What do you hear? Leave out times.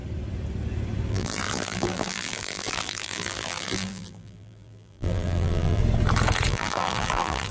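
Car tyre rolling slowly over plastic toys on concrete, cracking and snapping them, with bursts of sharp cracks over the low rumble of the tyre. The sound cuts off and restarts a couple of times as one crush follows another.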